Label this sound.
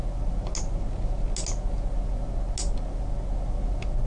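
clicking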